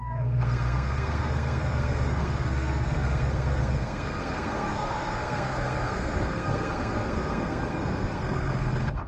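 1969 Chevy El Camino's V8 engine running hard through its old Turbo 350 automatic, heard mostly from inside the cab. A heavy low rumble drops away about four seconds in, and the engine keeps running steadily after that.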